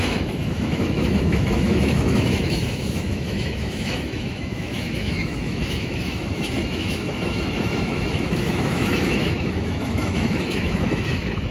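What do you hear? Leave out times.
A long freight train of car-transporter and sliding-hood wagons rolling past close by. The wheels rumble and clatter steadily over the rail joints.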